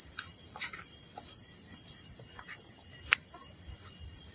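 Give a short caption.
Crickets chirping steadily in a continuous high-pitched trill, with a few faint scattered clicks.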